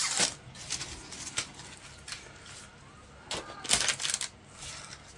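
Plastic model-kit sprues being picked up and moved about by hand. There are two short bursts of plastic rustling and scraping, one at the start and one about three and a half seconds in, with quieter handling noise between.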